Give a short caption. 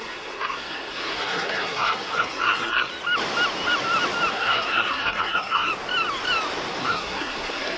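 Sea surf washing steadily against the sea wall.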